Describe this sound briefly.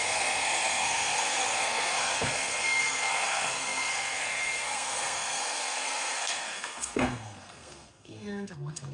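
Handheld hair dryer blowing wet acrylic paint across a canvas.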